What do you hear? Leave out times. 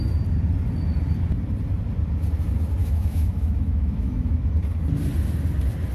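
Steady low rumble of street traffic.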